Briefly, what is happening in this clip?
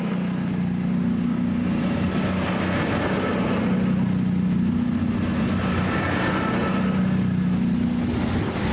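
Class 221 Super Voyager diesel-electric multiple unit moving through the platform, its underfloor diesel engines giving a steady drone.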